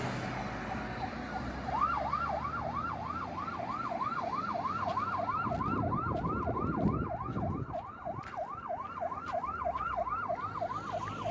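Vehicle siren in a fast yelp, sweeping up and down in pitch about three to four times a second, starting about two seconds in, over the engine and road noise of passing vehicles.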